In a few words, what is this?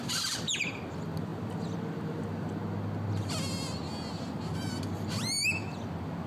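bird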